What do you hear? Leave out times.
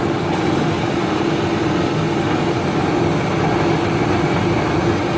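Belt-driven Greenheck exhaust fan switched on, its electric motor turning the blower through a V-belt and pulleys: a sudden start.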